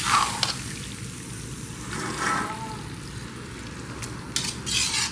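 Potato and cauliflower sizzling in a steel karahi over a low flame, its water already cooked off, while a metal slotted spoon stirs through it, with a few scrapes of the spoon on the pan near the end.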